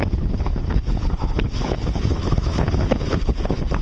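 Wind buffeting the camera microphone aboard a boat: a loud, uneven low rumble with frequent crackles.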